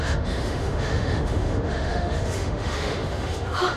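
A woman breathing raggedly and gasping, with rubbing and rustling as plastic sheeting is handled, over a steady low rumble. A louder gasp comes near the end.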